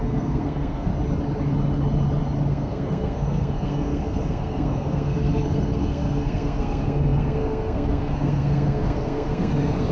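E4 series Max double-decker Shinkansen pulling out of the platform and gathering speed, a steady running noise with a low hum as its cars begin to slide past.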